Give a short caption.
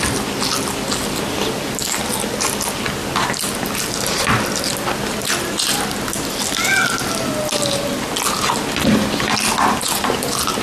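Close-up wet chewing and lip-smacking of rice and curry, with fingers squishing and scooping rice on the plate.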